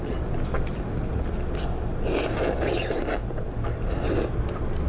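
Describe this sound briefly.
Close-miked eating sounds: wet chewing and slurping of soft food in irregular bursts, with short clicks between them.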